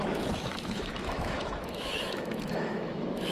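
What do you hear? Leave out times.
Fly reel's ratchet clicking steadily during the fight with a big brown trout that is pulling hard against the line.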